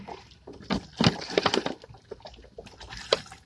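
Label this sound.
pouring water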